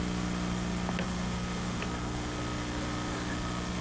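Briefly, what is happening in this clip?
A steady low hum, with a handful of brief sharp clicks scattered through it.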